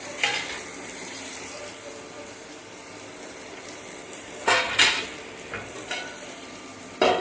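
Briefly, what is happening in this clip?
Tomato and pepper gravy sizzling in a kadai while a metal spoon stirs and scrapes against the pan, with scattered taps.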